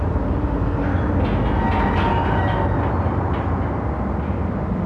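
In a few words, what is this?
rumble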